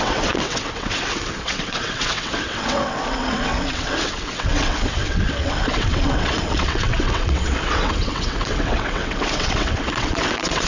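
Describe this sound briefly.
Wind buffeting the microphone over the rumble of an electric bike riding fast on a rough woodland trail, with scattered knocks from bumps and debris thrown up by the tyres.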